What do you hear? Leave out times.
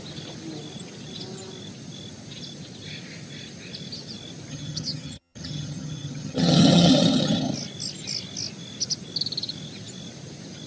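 Two tigers growling as they fight.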